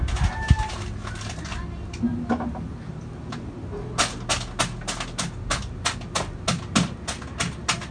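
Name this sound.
kitchen work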